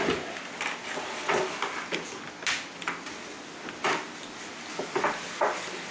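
Irregular light clicks and knocks of keyboards and a USB cable being handled and set down on a wooden tabletop.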